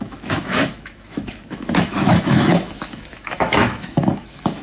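Cardboard box being cut open with a utility knife: irregular scraping strokes of the blade through packing tape and cardboard, with knocks of the box, the loudest a little after two seconds in.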